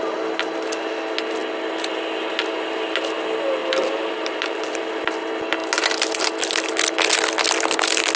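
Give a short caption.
Clear plastic strawberry clamshell packaging crinkling and crackling as it is handled and opened, with tearing as the seal on its edge is pulled.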